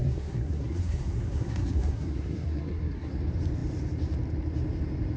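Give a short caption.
Car driving, heard from inside the cabin: a steady low rumble of engine and tyres with a constant hum, and a few light ticks.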